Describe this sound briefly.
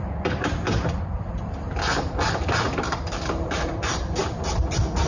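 Socket ratchet clicking in quick runs with short pauses as it backs out the 10 mm screws on a car's airbox.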